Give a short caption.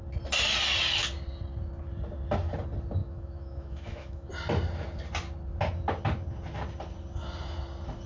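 Work on the front fender bolts of a 1975 VW Superbug.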